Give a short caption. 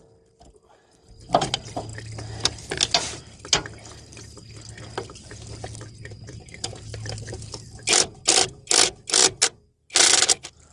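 Cordless power tool running in short bursts as the transmission's tailshaft housing bolts are loosened.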